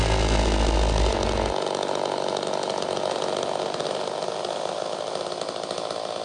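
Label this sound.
chainsaw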